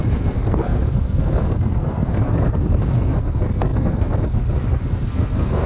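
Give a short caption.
Wind rushing over the microphone of a camera on the outside of a moving van, with the van's engine running as a steady low drone and road noise underneath.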